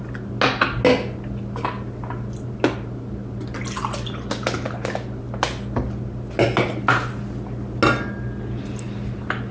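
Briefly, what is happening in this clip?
Beer poured from aluminium cans into small tasting glasses. Several sharp clinks and knocks come as cans and glasses are set down on a stone countertop, over a steady low hum.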